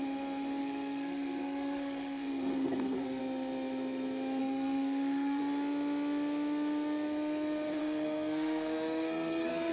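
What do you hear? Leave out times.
Yamaha FZ1 sport motorcycle's inline-four engine running under way.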